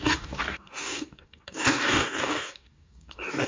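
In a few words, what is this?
chewing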